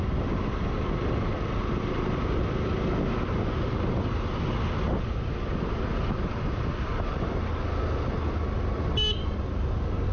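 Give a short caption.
Motorcycle engine running steadily at cruising speed, with an even low hum under road noise.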